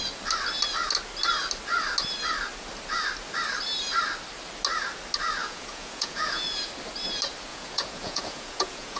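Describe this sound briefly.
A bird calling in repeated series of short chirps.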